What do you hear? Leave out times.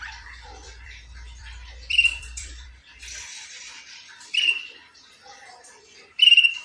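Domestic canary calling.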